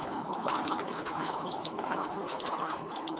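Steady wind and road noise on a police body-camera microphone, with scattered light clicks and crunches of footsteps on the gravel road shoulder.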